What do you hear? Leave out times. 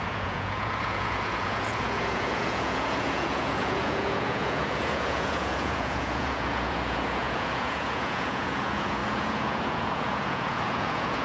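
Steady road traffic of lorries, vans and cars passing: diesel lorry engines and tyre noise.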